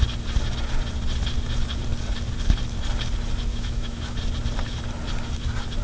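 A nut being threaded by hand onto a Sportster engine's pinion shaft: faint scratching and light metal ticks over low thumps from handling, with a steady low hum throughout.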